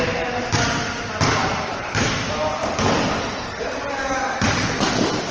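A basketball being dribbled on an indoor court floor, a bounce roughly every two-thirds of a second, each echoing in the hall, with players' voices calling over it.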